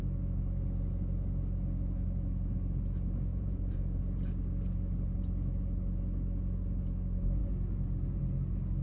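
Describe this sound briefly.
Heavy truck's diesel engine running steadily at low revs, a low even hum.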